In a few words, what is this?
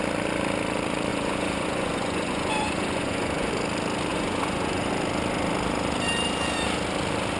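moped engine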